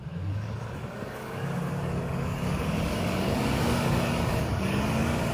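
Hummer H1's engine revving hard under load while towing a stuck SUV out of deep snow on a strap. The engine comes in about half a second in and its pitch climbs and wavers as the revs rise and fall, staying loud to the end.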